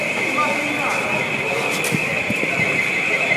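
Night street during rioting: a steady high-pitched ringing runs unbroken under distant shouting voices and a few faint knocks.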